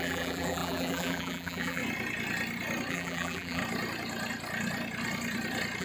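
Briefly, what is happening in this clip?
Massey Ferguson tractor's diesel engine running steadily under load, pulling a potato planter, heard close up from on the tractor.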